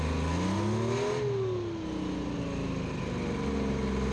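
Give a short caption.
Detroit Diesel 3-53 three-cylinder two-stroke diesel in a Clark 664B skidder, heard close to its exhaust stack.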